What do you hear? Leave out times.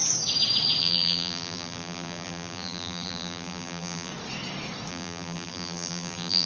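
Birds singing.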